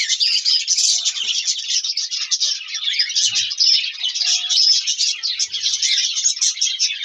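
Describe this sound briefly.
A large flock of caged budgerigars chattering and chirping continuously.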